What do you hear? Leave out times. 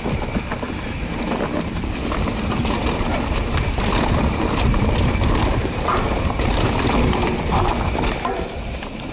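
Santa Cruz Hightower LT mountain bike running fast down a dirt singletrack: tyres rolling and skidding over dirt and roots, with the chain and bike clattering over the bumps and wind rumbling on the camera microphone. The rolling noise swells and dips with the terrain.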